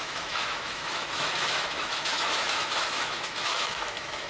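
Paper rustling and crinkling in several short bursts as a steamed bundle of silk scarves is unrolled from its paper wrapping.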